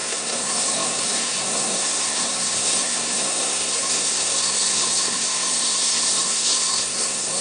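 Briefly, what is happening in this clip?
Steady hiss of steam escaping from a 5-inch gauge live steam locomotive standing in steam.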